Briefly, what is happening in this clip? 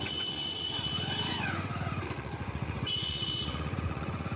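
A vehicle engine runs under road noise while driving.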